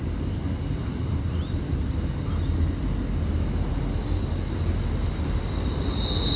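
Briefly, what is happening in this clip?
Container freight train rolling past, a steady low rumble of the wagons on the rails.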